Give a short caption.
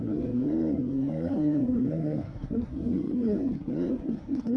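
Beta RR 300 two-stroke enduro motorcycle engine revving hard under riding load.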